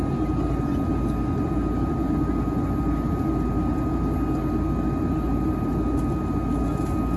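Steady cabin roar of a Boeing 757-300 on approach, heard from a window seat beside the engine: the rush of jet engine and airflow noise with a thin, steady whine above it.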